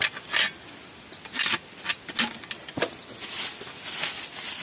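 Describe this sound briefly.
Wood ash being sifted in a metal mesh strainer.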